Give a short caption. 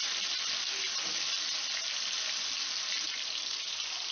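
Chicken kebab patty shallow-frying in hot oil in a frying pan.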